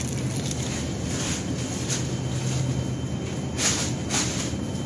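Supermarket background: a steady low hum with a faint high whine, and four short rustles.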